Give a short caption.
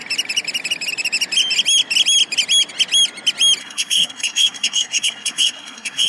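Mandarin ducks calling.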